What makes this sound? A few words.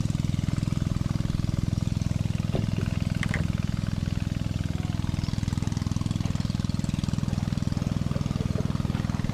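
boat engine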